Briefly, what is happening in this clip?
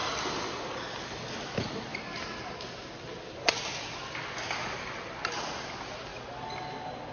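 Badminton rally: sharp cracks of rackets striking the shuttlecock come at irregular intervals.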